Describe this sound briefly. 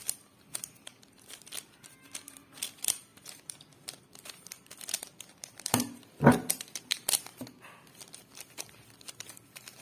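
Plastic 3x3 Rubik's cube being scrambled by hand: a quick, irregular run of clicks and rattles as the layers are turned.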